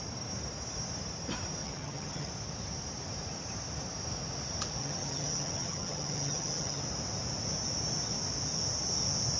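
Insects buzzing in a steady, high-pitched drone that grows louder in the second half, over a low background rumble.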